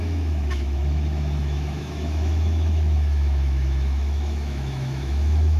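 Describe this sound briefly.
Hino Ranger FM 260 JD truck's diesel engine pulling up a steep dirt track, a steady low drone that grows louder as the truck comes closer.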